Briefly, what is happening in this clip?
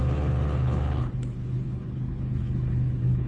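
Countertop vacuum sealer's pump running steadily as it draws the air out of a plastic bag.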